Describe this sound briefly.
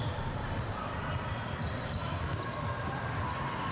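Basketball being dribbled on a gym court during a game, with short high squeaks over a steady background of many voices.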